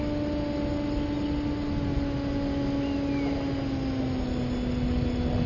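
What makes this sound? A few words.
paramotor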